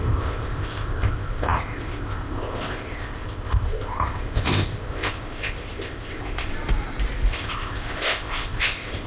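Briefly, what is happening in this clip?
Baseball trading cards being sorted by hand on a table.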